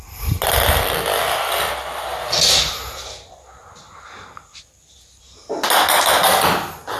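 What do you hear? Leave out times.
Cats playing on a laminate floor.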